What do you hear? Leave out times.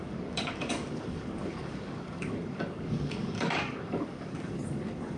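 Steel hand wrenches clinking and knocking against a bench vise and a mower-deck gauge wheel's bolt as its nut is tightened: many separate sharp metal clinks, irregularly spaced.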